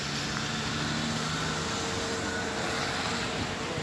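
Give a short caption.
Steady drone of a running vehicle engine.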